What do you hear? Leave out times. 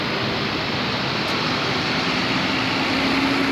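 A column of big farm tractors driving past one after another, their diesel engines running under load along with tyre noise on a wet road.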